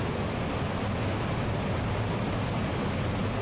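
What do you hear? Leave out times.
Large, high-volume waterfall.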